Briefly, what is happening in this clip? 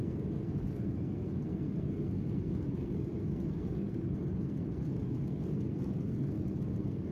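Boeing 737-800 cabin noise from a seat over the wing: a steady rumble of its CFM56 engines and airflow.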